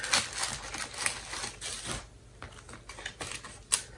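Pokémon trading cards being handled and flipped through by hand: a quick run of light clicks and snaps for about two seconds, then a few scattered ticks, one sharper near the end.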